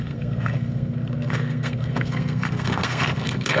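Shoes scuffing and loose rock clicking and knocking as a person climbs down a rocky cliff face, over a steady low hum. A man starts talking near the end.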